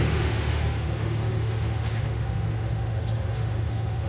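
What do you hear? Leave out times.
Steady low hum, with a few sharp clicks and knocks as a laptop's metal heatsink-and-fan assembly is handled and set onto the motherboard.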